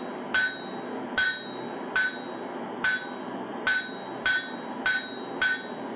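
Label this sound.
hammer on anvil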